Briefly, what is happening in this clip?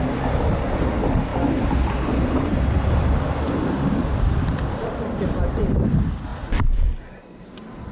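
Wind buffeting an action camera's microphone as a mountain bike rolls downhill on pavement, a dense low rumble of wind and tyres.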